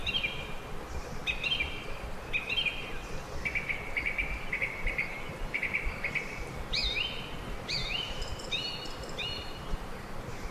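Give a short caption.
Garden songbirds singing and calling: series of short repeated chirps and quick downward-sweeping notes.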